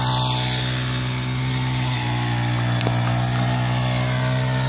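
Small-engine brush cutter running at a steady speed, with one short click about two and a half seconds in.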